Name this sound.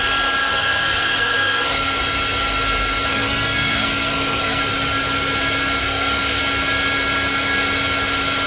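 hair dryer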